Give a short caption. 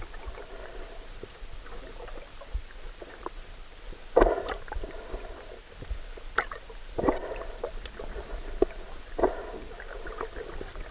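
Muffled underwater sound picked up by a submerged camera.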